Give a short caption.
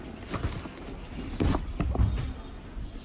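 Hands handling a sneaker close to the microphone: irregular rustles and knocks.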